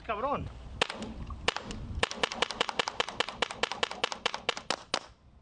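Compressed-air pepperball launcher firing: a few single shots, then a fast string of about seven shots a second that stops about five seconds in.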